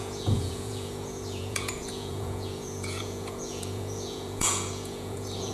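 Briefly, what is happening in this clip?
Metal spoon clinking and scraping against a small glass bowl while cherry coulis is spooned out, in scattered clusters of clinks with a few single sharp taps.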